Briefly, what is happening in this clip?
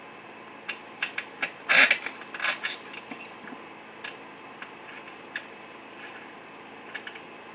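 Metal tools and small parts clinking and tapping against a stripped-down Husqvarna 394 XP chainsaw as it is worked on by hand.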